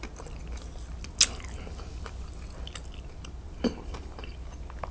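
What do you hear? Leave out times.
Close-miked chewing and crisp, crunchy bites of food, pickled vegetables and raw green chili among them, in irregular sharp crunches through the whole stretch. Occasional clicks of a spoon and fork on the plate and bowl, over a low steady hum.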